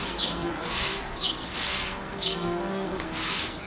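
Bumblebees, taken for tree bumblebees (Bombus hypnorum), buzzing at a nest-box entrance: a low wingbeat hum that swells about two and a half seconds in. Small bird chirps and short bursts of hiss, about one a second, sound over it.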